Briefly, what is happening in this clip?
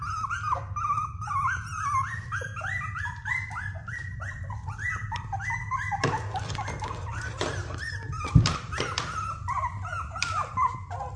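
Young puppies whining and yelping, a near-continuous stream of short high-pitched cries.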